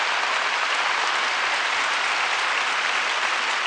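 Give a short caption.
A large arena crowd applauding: a dense, even wash of clapping that holds steady throughout.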